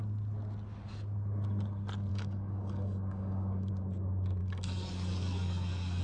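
Small clicks and scrapes of boards and a screw being handled, then, about four seconds in, a Ryobi cordless impact driver starts driving a Phillips-head screw into a wooden fence board with a high, dense mechanical whir. A steady low hum runs underneath throughout.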